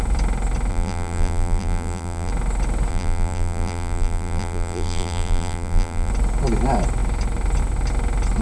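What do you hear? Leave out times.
Car engine idling while stopped, a steady low rumble, with faint voices over it.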